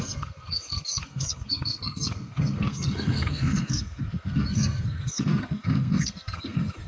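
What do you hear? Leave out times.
Many small birds chirping, short quick calls repeated over and over, over a low rumble of wind on the microphone that keeps cutting in and out.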